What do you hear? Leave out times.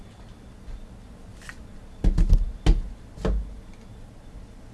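Light clicks and taps of trading cards being handled and set down on a tabletop.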